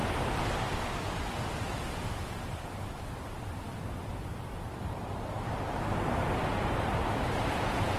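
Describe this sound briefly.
Ocean waves washing in and drawing back in slow swells.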